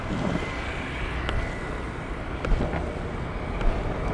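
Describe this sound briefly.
Longboard wheels rolling over paving slabs and tarmac, a steady rumble with wind on the microphone.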